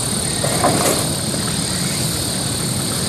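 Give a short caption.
A bird calling in runs of short, evenly spaced, repeated calls.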